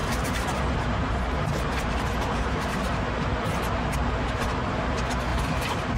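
Scissors snipping the corners off a piece of cardstock: a few quiet snips, the clearest about one and a half seconds in, with light paper handling between.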